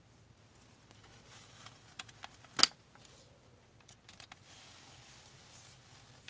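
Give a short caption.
A plastic smoke detector's housing and a 9-volt battery being handled by hand.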